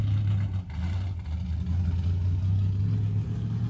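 Classic car's engine running with a deep, steady exhaust note as it pulls slowly away, easing off slightly near the end.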